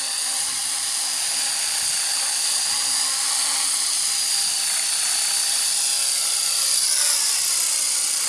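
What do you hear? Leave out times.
Electric Align T-Rex RC helicopter in flight: a high-pitched whine from its motor and spinning rotor head.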